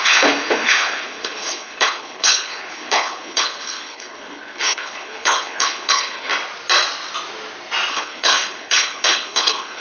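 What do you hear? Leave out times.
Metal spoon clinking and scraping against a ceramic plate in irregular strokes as the last of the food is scooped up.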